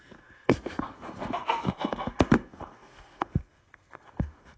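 Rustling and scuffling with several sharp knocks and taps, as a silkie chicken moves about on a blanket and is handled.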